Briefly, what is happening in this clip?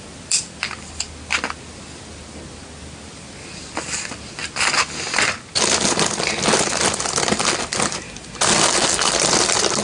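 A few light clicks.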